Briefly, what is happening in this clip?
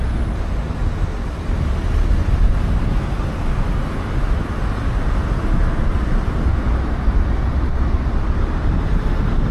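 Car driving.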